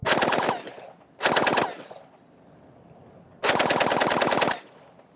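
Original Vietnam-pattern M60 machine gun in 7.62 NATO firing three short bursts of automatic fire, the third the longest at about a second.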